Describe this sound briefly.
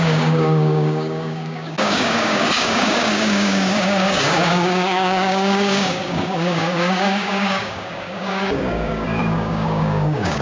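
Rally car engines at full throttle on a stage, revving hard with pitch repeatedly climbing and dropping through gear changes and braking, in several passes cut one after another.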